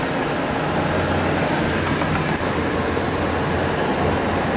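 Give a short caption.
Heavy diesel engine of earthmoving machinery, a bulldozer or dump truck, running steadily under load.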